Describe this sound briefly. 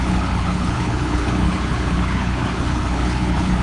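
Pontoon boat's outboard motor running steadily at cruising speed, a low even drone under a steady rush of wind and water.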